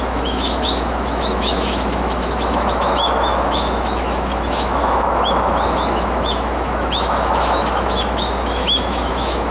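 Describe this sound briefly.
Small birds chirping, many short quick calls all the way through, over a steady low background rumble of outdoor noise.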